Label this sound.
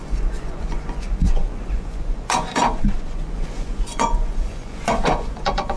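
gutter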